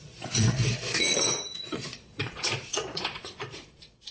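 Steel parts of a bushing extractor and hand tools clinking and clattering as they are taken apart and handled at a bench vise, with a cluster of sharp metal knocks and one ringing clink about a second in, then lighter clicks.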